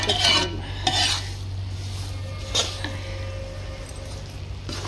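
Ladle scraping and knocking around a large kadhai as a thick, heavy mixture of moong dal flour and gram flour is stir-roasted in ghee. There are four strokes: two in the first second and a half, one near the middle and one near the end.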